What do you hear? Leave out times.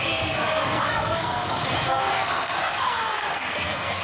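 Basketball bouncing on a hardwood gym floor during play, with players' and spectators' voices echoing in the gym.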